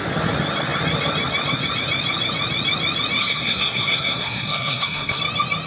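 Class 450 Desiro electric multiple unit running past, with a steady whine of several pulsing tones from its traction motors over wheel-on-rail noise.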